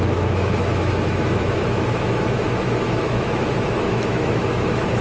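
Steady background hiss with a low hum that drops away about halfway through, and a few faint crinkles as a plastic snack wrapper is handled.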